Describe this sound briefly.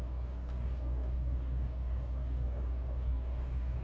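Cab interior of a MAN TGX 470 truck at motorway cruising speed: the straight-six diesel and road noise make a steady low drone.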